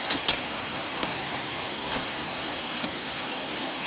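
A few sharp knocks in the first half second as a lidded wok is set down on a ring of rocks, then quiet scuffling. Near the end a rock knocks as it is lifted and moved.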